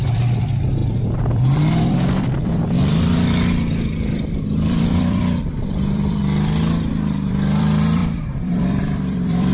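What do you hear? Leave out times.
Engine of a four-wheel-drive cab-over truck loaded with firewood, working hard as it drives through soft ploughed dirt.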